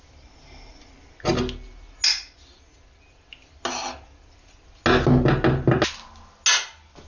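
A metal file and a wooden pencil knocking and clattering against each other and the workbench as they are handled: a few separate sharp knocks, then a louder run of several knocks about four and a half seconds in, and a last sharp clack near the end.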